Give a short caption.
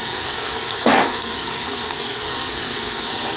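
Sliced garlic sizzling in hot oil in a large metal pot.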